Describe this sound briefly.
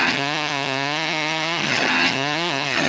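Husqvarna two-stroke chainsaw cutting firewood rounds.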